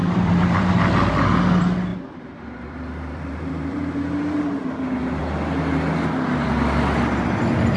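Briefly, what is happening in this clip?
Road traffic passing close by: a minibus engine goes by.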